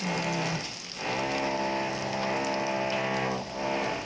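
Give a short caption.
Sliced garlic sizzling in hot oil in a frying pan. Over it come several drawn-out, low, steady voice-like calls.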